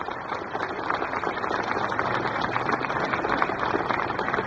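Crowd applauding: a dense patter of many hands clapping that builds over the first second, then holds steady.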